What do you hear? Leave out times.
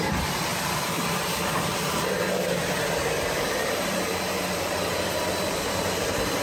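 Vacuum cleaner running steadily.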